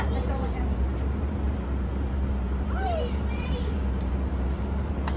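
Steady low hum of a stretch limousine's engine idling at the curb, with short high-pitched voice sounds: a falling cry about three seconds in and another just before the end.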